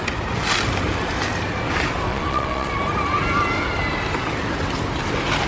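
Goats browsing on a pile of cut leafy branches: leaves rustling and twigs crackling as they pull and chew, a few sharper crackles about a half and one and a half seconds in, over a steady background hiss, with a faint wavering tone in the middle.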